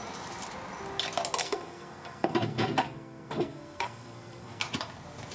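Irregular clinks and knocks of kitchen utensils against a ceramic bowl, busiest in the first half.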